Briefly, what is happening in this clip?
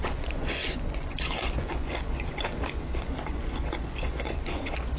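Close-miked chewing and biting of sauce-covered buffalo chicken wings, with many short mouth clicks.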